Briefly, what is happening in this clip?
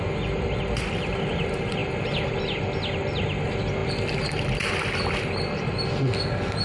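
Outdoor ambience with short falling chirps of small birds over a faint steady hum.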